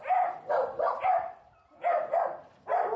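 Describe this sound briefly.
Dogs barking.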